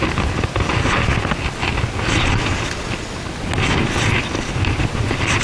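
Fly line stripped in by hand through the rod guides in quick, uneven pulls: a run of short rustling scrapes and clicks, one sharp click a little past halfway.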